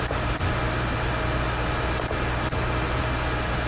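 Computer mouse button clicked twice, about two seconds apart; each click is a press and a release a fraction of a second apart, over a low steady hum.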